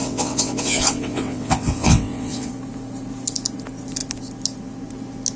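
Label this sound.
camera lens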